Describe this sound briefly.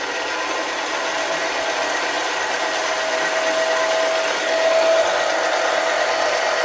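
Benchtop mini lathe switched on with two clicks.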